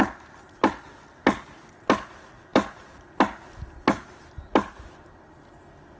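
Hatchet chopping into a fallen tree trunk: eight sharp strikes at an even pace of about one and a half a second, stopping about five seconds in.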